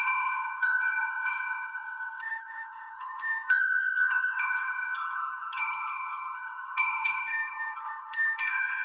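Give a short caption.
Wind chimes ringing: several clear notes struck at irregular moments, each ringing on and overlapping the next.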